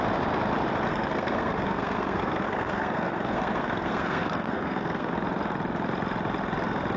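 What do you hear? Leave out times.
Four-stroke underbone motorcycle engine running under way on freshly changed oil, heard over wind and road noise.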